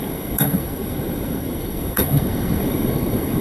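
Two short, sharp computer mouse clicks about a second and a half apart, picked up faintly by a microphone over quiet room hiss.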